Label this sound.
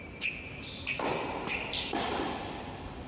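tennis ball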